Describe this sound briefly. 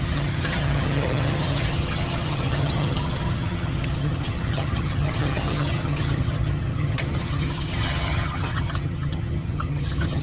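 A puppy chewing and gnawing a pork bone: irregular clicks and crunches with a steady low hum underneath.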